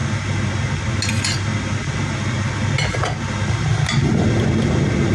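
A metal spoon clinking and scraping against a glass dish as sauce is spooned over roasted peppers: about half a dozen short sharp clinks, spread irregularly. A steady low hum runs underneath.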